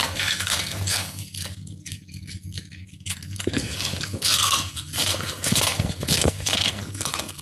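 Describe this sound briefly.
Dogs crunching and chewing hard, crisp pieces of pork crackling.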